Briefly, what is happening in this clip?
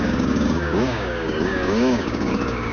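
Two-stroke enduro motorcycle engines, a KTM 150 and a Yamaha YZ 125, running at low speed over rocky ground. The revs rise and fall in short blips, with steadier stretches in between.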